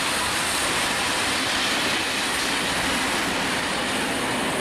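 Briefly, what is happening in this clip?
Freight train of open wagons loaded with scrap metal, hauled by a Siemens Vectron electric locomotive, rolling past without stopping.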